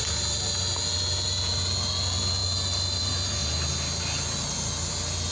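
Small toy camera quadcopter (E99/K3) hovering, its motors and propellers giving a steady high whine over a low hum.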